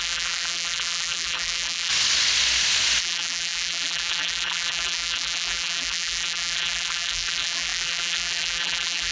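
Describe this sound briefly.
Flour-coated chicken pieces deep-frying in hot oil in a cast-iron skillet: a steady, even sizzle of bubbling oil.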